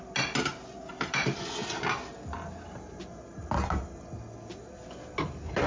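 Stainless steel mixing bowls and a pan clanking as they are handled and set down: a handful of sharp metal clanks, the loudest near the end.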